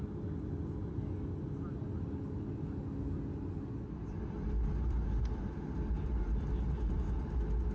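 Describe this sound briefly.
Steady cabin noise of a Boeing 737 MAX 8 taxiing, its engines humming at low power with a steady tone under the noise.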